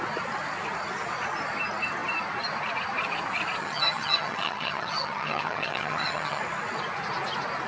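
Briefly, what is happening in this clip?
Birds giving short chirps and calls over a steady background hiss, with faint repeated high-pitched tones.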